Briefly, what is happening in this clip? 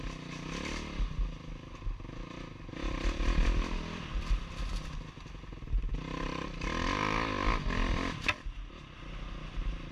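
Honda dirt bike engine revving hard, rising and falling in pitch again and again as the rider works the throttle and gears, with rattling from the bike over rough trail. Heard from the rider's helmet.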